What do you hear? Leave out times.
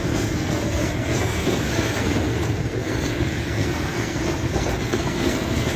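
Freight train of HFD hopper wagons rolling steadily past at close range. The steel wheels rumble on the rails, with a running clatter of knocks as they pass over rail joints.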